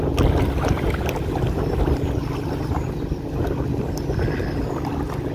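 Lake water lapping with small, scattered splashes from mallards feeding close by, over a steady low rumble.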